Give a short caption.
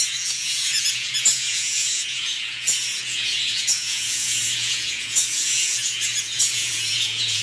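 Many caged pet parrots chattering and chirping together in a dense, continuous high twittering.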